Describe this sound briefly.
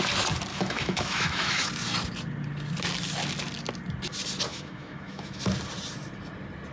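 Cardboard book mailer being torn open by hand.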